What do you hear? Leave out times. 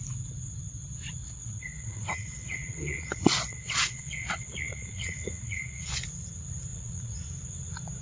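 Forest ambience: insects keep up a steady high-pitched drone on two pitches.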